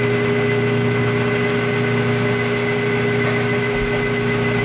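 Lathe motor running at a steady speed with a constant hum, while sandpaper rubs against the spinning cue ferrule and tip, adding a light hiss.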